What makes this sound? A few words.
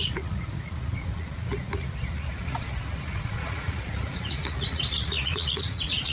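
bird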